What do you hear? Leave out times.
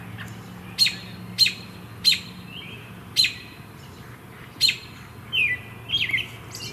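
American robin calling.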